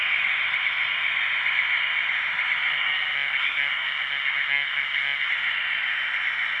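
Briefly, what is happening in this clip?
OO gauge model train running along the track with a steady, high-pitched whirring rolling noise.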